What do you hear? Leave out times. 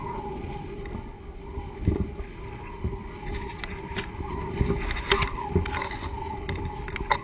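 Wind buffeting the microphone of a GoPro HD Hero hanging below a kite: a steady low rumble with scattered knocks and rattles from the swinging camera rig, and a faint wavering whine that comes and goes.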